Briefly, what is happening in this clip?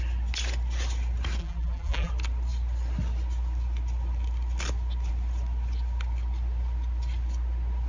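Small clicks and soft fabric rustling from a plastic fashion doll and her clothes being handled as a t-shirt is pulled on, over a steady low hum.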